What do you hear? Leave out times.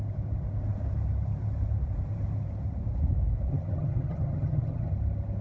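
Wind and sea noise aboard a sailing yacht underway in a light chop: a steady low rumble of wind and water rushing past the hull.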